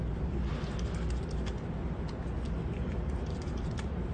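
Fox squirrel chewing a chilled green grape: small irregular clicks of its biting and chewing, over a steady low background rumble.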